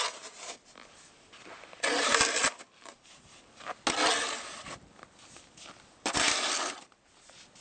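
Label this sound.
snow shovel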